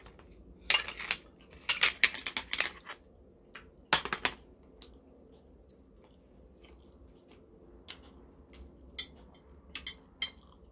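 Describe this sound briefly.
Metal spoon and chopsticks clinking against ceramic bowls and plates while eating, in scattered sharp clicks.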